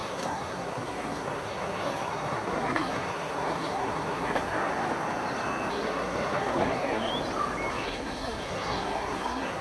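Steady far-off rumble of a regional passenger train passing, slightly louder in the middle, with small birds chirping now and then.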